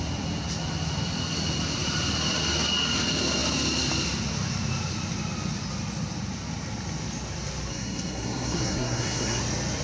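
An engine passing by, its steady hum swelling to a peak about three seconds in and then fading away.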